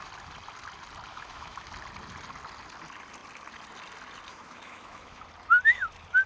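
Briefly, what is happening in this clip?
Steady hiss of wind and water.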